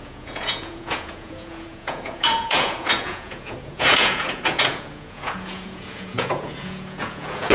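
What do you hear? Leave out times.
Irregular knocks and clunks from a wooden carriage wheel with a steel-channelled hard rubber tire being handled and taken off the rubber tire machine.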